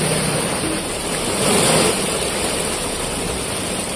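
Floodwater rushing over a submerged causeway: a steady rush of water that swells briefly about two seconds in.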